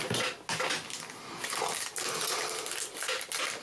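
Magic: The Gathering trading cards being handled and set down on a cloth playmat: scattered soft taps, slides and rustles.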